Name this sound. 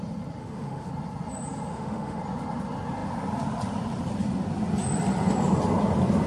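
vehicle engine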